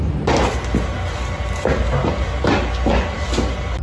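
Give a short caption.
A few sharp knocks.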